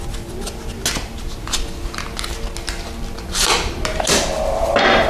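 Tarot cards handled and laid on a table: several short, sharp flicks and taps of card on card and card on tabletop, spaced unevenly.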